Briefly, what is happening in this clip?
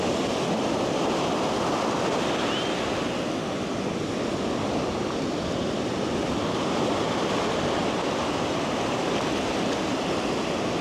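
Ocean surf breaking on a beach: a steady wash of waves that swells a little now and then.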